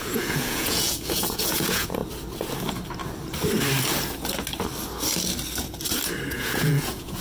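Irregular rustling, scraping and scattered soft clicks of handling close to the microphone, as someone rummages on a wooden floor searching for something.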